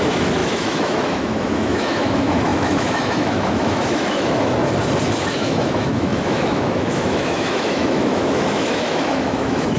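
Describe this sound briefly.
BNSF double-stack intermodal freight train's loaded well cars rolling past: a steady, loud rumble of steel wheels on rail with repeated clicks as the wheels cross the track.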